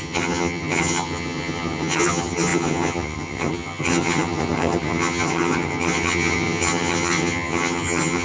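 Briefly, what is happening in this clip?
Mack LEU garbage truck's natural-gas engine running as it pulls up.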